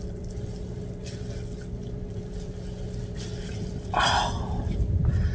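A person breathing in sharply once through a washcloth held over the face, about four seconds in, over a faint steady hum.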